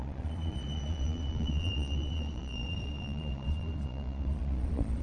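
Low, steady rumble of road traffic. From about half a second in, a high, thin squeal holds for about four seconds, falling slightly in pitch.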